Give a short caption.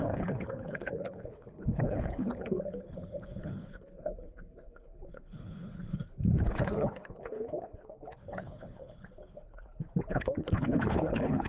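Scuba diver breathing through a regulator underwater: hissing inhalations alternating with rumbling bursts of exhaled bubbles, about five breaths.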